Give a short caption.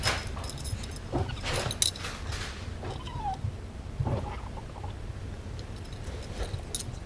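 Wire dog crate rattling and clicking as a border terrier paws at a kitten on top of it in play.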